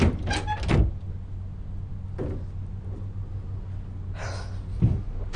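Knocks and rustles of a phone being grabbed and carried. Near the end a sudden, very loud explosion breaks in and keeps rumbling.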